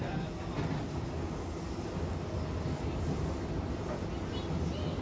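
Docklands Light Railway train running along the line, heard from inside the carriage as a steady rumble of wheels and running gear.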